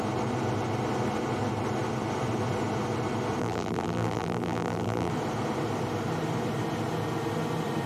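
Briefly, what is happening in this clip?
Dark, eerie horror ambience: a steady, dense low drone of many held tones, with no distinct events.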